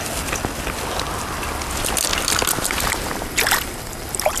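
Shallow stream water sloshing around wading boots, with scattered sharp clicks and knocks of stones shifting on a wet, rocky streambed.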